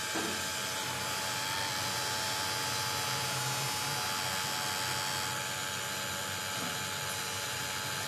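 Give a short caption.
Electric angle grinder with an abrasive disc running steadily against a chromed hydraulic cylinder rod, polishing it: a continuous motor whine over a dense grinding hiss.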